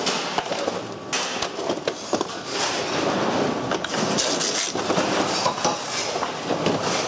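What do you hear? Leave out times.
Loose screws rattling inside an upturned plastic pachinko machine frame as it is shaken over a plastic bin, with screws clattering down onto the bin floor: a loud, continuous clatter of small clicks and knocks.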